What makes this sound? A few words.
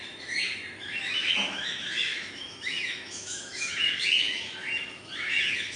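cockatiel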